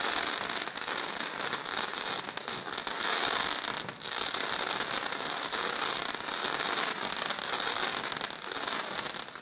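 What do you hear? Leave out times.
Fireworks going off: a dense, unbroken stream of small pops and crackles, with two brief lulls.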